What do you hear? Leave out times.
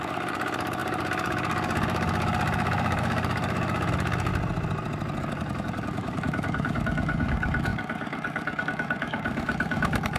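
Single-cylinder Kubota diesel engines of two-wheel walking tractors chugging steadily as they haul trailers loaded with rice sacks.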